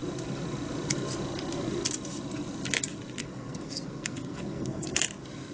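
Clear plastic model-kit runner rattling in the hands, with several sharp clicks of side cutters snipping parts off it, the loudest about one and a half, two and a half and four and a half seconds in.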